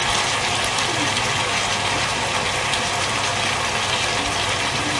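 Steady hiss of chicken feet simmering in a spicy sauce in a wok on low heat.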